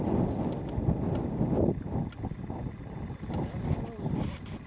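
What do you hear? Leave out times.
Wind rumbling on the microphone in an open fishing boat, with scattered clicks and knocks from handling a spinning rod and reel.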